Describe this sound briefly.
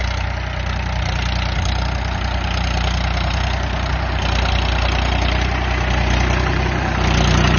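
Mahindra tractor's diesel engine running steadily while it pulls a cultivator through tilled soil.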